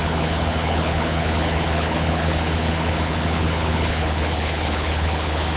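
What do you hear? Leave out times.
Timberking bandsaw mill's engine running steadily under load while its band blade saws through a log.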